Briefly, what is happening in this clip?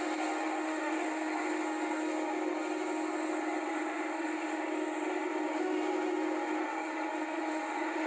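New Holland 8060 combine harvester running close by as it harvests rice: a steady mechanical clatter and hum from its engine and working parts.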